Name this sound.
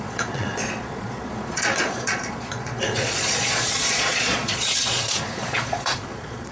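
metal clatter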